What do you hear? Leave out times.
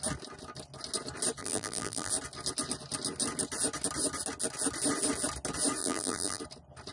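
A spoon stirring soy-sauce braising liquid in a metal saucepan.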